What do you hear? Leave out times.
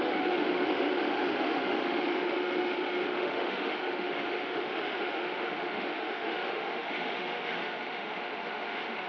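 GR-12 diesel-electric locomotive and its three Materfer coaches rolling past on the rails.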